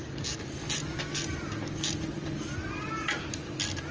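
A vehicle engine running steadily, with sharp clicks scattered through and a few short, high rising-and-falling calls, around two and a half seconds in and near the end.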